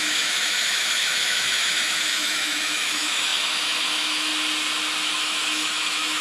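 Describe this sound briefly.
Small electric motor spinning the rotor of a 3D-printed gyroscope at high speed: a steady whirring hiss over one unchanging hum, swelling and easing a little as the gimbal is tilted.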